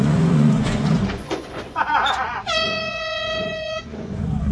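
Willys Wagon engine revving under load, its pitch rising and falling, then a single steady air-horn blast lasting about a second and a half, after which the engine is heard again.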